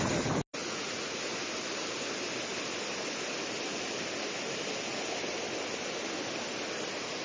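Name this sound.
waterfall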